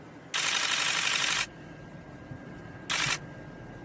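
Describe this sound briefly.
Camera shutter firing in five quick bursts of continuous shooting.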